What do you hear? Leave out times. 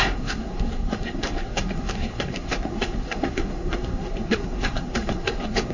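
Close-up mouth sounds of chewing kimbap, with many small wet clicks and crunches.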